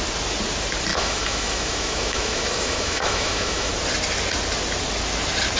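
Knife blade cutting into a spruce hearthboard while carving a bow-drill notch: three sharp snicks as the blade bites through the wood, the second the loudest, over a quiet background.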